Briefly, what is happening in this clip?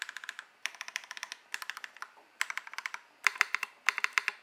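Typing on a Matrix Noah V2 mechanical keyboard fitted with lubed Drop Holy Panda V2 tactile switches, a 1.5 mm aluminium plate and PBT keycaps.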